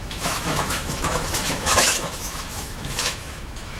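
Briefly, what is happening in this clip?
Cardboard shipping boxes and packing being handled and moved: irregular rustling and scraping with a few sharp knocks.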